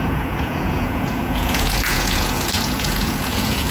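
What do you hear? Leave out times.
Vinegar poured onto baking soda.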